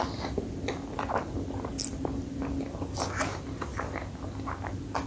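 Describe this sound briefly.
Close-miked mouth sounds of a person chewing a mouthful of sushi roll: many soft, irregular wet clicks and crackles. A faint steady low hum runs underneath.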